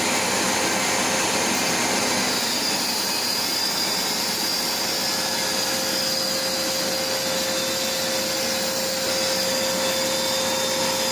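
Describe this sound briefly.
A vacuum cleaner running steadily, its hose held at the cutting point, together with the steady whine of a flexible-shaft rotary tool whose small diamond disc is grinding old grout out of the joints between floor tiles.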